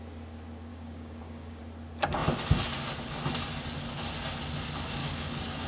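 Low steady hum, then about two seconds in the turntable's stylus comes down onto a 1914 Victor shellac 78 rpm record with a click and a thump. After that comes the steady crackle and hiss of the needle riding the record's surface.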